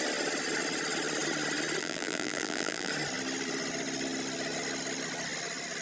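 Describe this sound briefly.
Mahindra Yuvo Tech 275 DI tractor's three-cylinder diesel engine running under load as it drags a loaded trolley through deep mud.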